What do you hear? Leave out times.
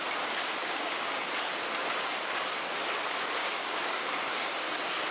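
Vertical sauce-sachet packing machines running together: a steady, dense mechanical clatter with fast ticking and hiss.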